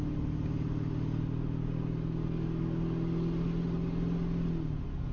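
Straight-piped 6.6 L LBZ Duramax V8 turbo-diesel exhaust under steady acceleration, heard inside the truck's cab. The engine note rises slowly, then drops to a lower steady drone about four and a half seconds in, as the transmission upshifts or the throttle eases.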